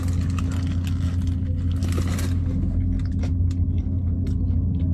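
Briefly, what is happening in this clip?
Eating a Twister wrap: the paper wrapper crinkling and tearing in short bursts, with chewing and small mouth clicks, over a steady low hum inside the car.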